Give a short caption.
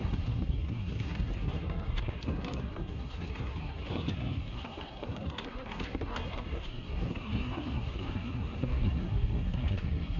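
Wind buffeting the camera microphone as a YT mountain bike runs fast down a dirt trail, with the tyres rumbling over the ground.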